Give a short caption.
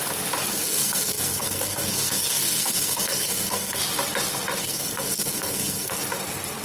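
Cheela batter sizzling in ghee on a hot nonstick tawa as a metal ladle spreads it out, with many small sharp clicks and scrapes of the ladle on the pan.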